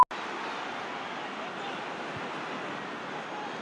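A television test-card tone, a steady high beep that cuts off with a click about a quarter second in, followed by a steady hiss of stadium crowd noise from a football broadcast.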